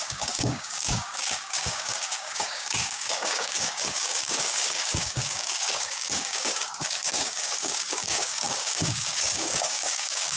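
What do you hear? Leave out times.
Metallic foil gift wrap crinkling and tearing as it is pulled off a box by hand, an irregular crackle of many small clicks.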